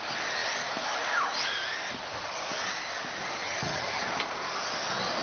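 RC race cars lapping a track: several small motors whining, the pitch rising and falling as the cars accelerate and brake.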